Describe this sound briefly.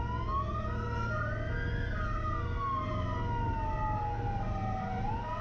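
Emergency rescue vehicle's wailing siren heard from inside the cab.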